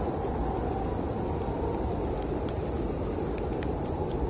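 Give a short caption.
Steady low roar of snowstorm wind, with a wood fire crackling over it in scattered sharp pops.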